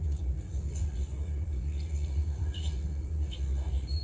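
A steady low rumble, with a faint brief high beep near the end.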